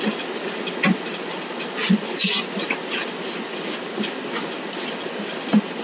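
Makeup sponge swiping and dabbing paint onto a wooden cutout: soft, scattered scuffs and taps, with a short flurry of them near the end.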